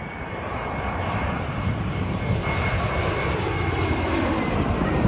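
Airbus A321-231 jet airliner on landing approach, passing low overhead at approach thrust with its gear down. The twin IAE V2500 turbofans grow steadily louder, with a steady high whine and a tone that drops in pitch as the jet goes over.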